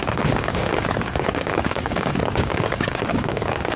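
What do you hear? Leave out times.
Rain pattering on a tarp overhead.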